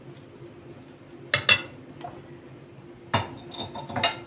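Metal spoon knocking and clinking against a glass bowl: a couple of knocks about one and a half seconds in, then a quick run of clinks near the end.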